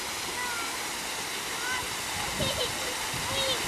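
Low ground-level fountain jets spurting up through a metal floor grate, giving a steady hiss of spraying and splashing water.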